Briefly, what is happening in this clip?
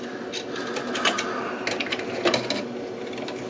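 Scattered small clicks and taps of plastic and metal as an analog panel meter is pressed and pried at with a screwdriver, in an attempt to pop it back into its mounting. A faint steady hum lies underneath.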